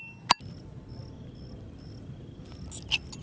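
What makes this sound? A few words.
mortar and pestle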